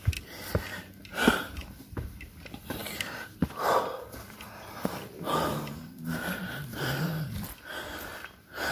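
Heavy breathing of a person walking uphill, a loud breath about every two seconds, with footsteps on a dirt path.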